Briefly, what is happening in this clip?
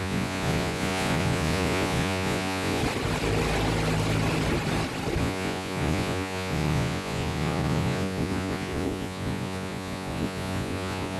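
Small river tour boat under way: its motor runs with a steady low hum over the wash of water and wind on the microphone.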